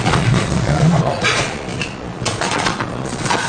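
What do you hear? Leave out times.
Aluminium steamer lid and baskets clinking and clanking as they are lifted and handled, a series of sharp metal knocks.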